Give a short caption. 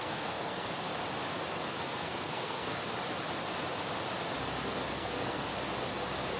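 Loud, steady rush of mountain-stream water.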